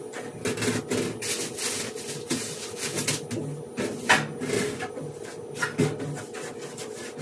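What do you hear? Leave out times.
Cloth wiping and rubbing on a gas range's oven, with scattered small knocks and clatters as the door and racks are handled.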